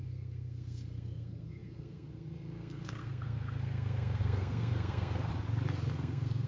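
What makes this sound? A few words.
vehicle engine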